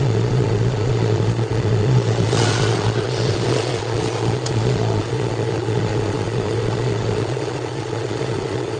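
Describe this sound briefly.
HAUSCOOK FCH-D220 instant-ramen cooker running with a steady low hum while the ramen boils in its pot.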